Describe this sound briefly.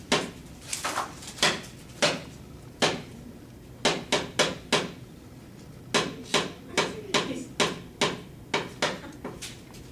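A Balinese dalang's wooden knocker rapping fast, rhythmic strikes on the wooden puppet chest to drive a shadow-puppet battle.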